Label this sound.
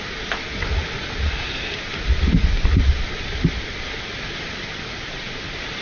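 room tone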